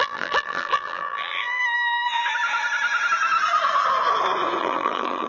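Jaw harp twanging in even plucks, about three a second, over its steady drone. It gives way about one and a half seconds in to a vocal animal imitation: a short high cry, then a long wavering call that falls steadily in pitch.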